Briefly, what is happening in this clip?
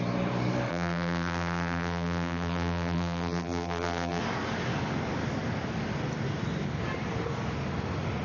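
Steady road traffic running past, cars and heavier vehicles together.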